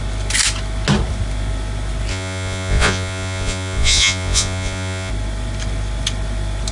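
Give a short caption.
Copper pipe and small hand tools being picked up and set down on a rubber mat: a few sharp clicks and knocks.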